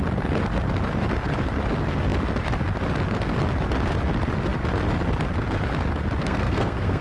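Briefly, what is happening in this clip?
Steady wind rumble buffeting the microphone of a camera riding on a moving motorcycle at speed, with the motorcycle's running and road noise beneath it.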